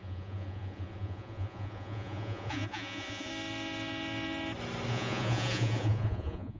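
Diesel dump truck approaching and driving past, its engine growing louder, with its horn sounding once for about two seconds midway. It is loudest as it passes close by about five and a half seconds in, then falls away.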